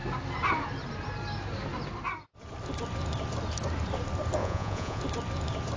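Chickens clucking, with small birds chirping high up. The sound cuts out briefly about two seconds in, then the clucking goes on with a thin steady tone and small clicks.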